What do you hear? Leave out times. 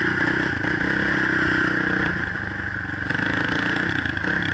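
Multirotor drone's motors and propellers whining steadily, with a lower engine-like pitch that keeps rising and falling as the drone speeds up, slows and climbs.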